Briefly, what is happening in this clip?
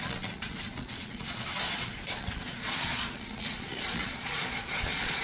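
Handling noises: a plastic bag of peas rustling in spells.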